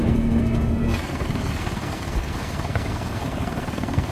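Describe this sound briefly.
Military helicopter rotors and engine, edited in three shots: first a steady cabin drone with a low hum.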